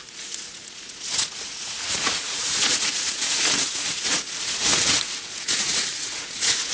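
Plastic bubble wrap being handled and bunched, giving irregular crinkling and crackling rustles.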